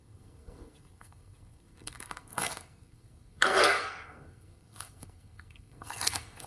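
Clear plastic heart-shaped container of blue floam slime (foam beads and glitter) being squeezed in the fingers: crunchy crackling in several bursts, the loudest about three and a half seconds in.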